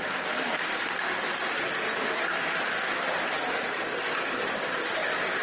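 Stiga table hockey game in play: quick, irregular clicks and rattles of the plastic players, control rods and puck, over a steady background hubbub.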